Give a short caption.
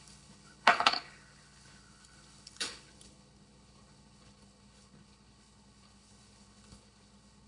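Scattered metallic clicks and taps of steel suspension parts, such as tie rod ends, being handled at the front wheel.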